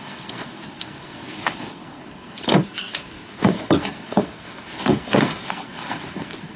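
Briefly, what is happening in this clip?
Hollow plastic knocks and clatter from a hard-shell kayak's storage hatch as gear is put in and the hatch lid is handled and pressed shut.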